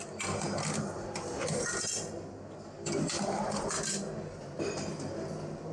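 Metal serving spoons and tongs clattering against stainless-steel buffet trays, in two bursts of clinks.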